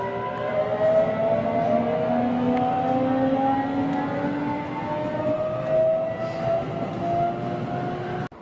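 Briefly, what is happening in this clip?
JR Kyushu electric multiple unit's VVVF inverter and traction motors whining, heard from inside the passenger car. Several tones glide upward together as the train accelerates.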